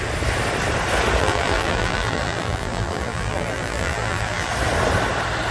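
Small waves breaking and washing up a sandy beach, surging twice, with wind rumbling on the microphone.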